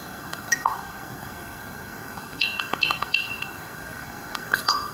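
Keypad buttons of a Samsung GT-C3212 mobile phone being pressed, about ten short clicks: two pairs, a quick run of four, then another pair, as the menu is scrolled and exited.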